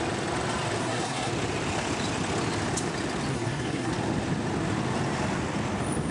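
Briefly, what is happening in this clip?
Steady engine and road noise of a moving vehicle, heard from the vehicle itself, with a faint steady hum in it.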